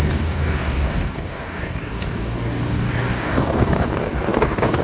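Car engine and tyre noise heard from inside the moving car. From about three and a half seconds in, wind buffets the microphone.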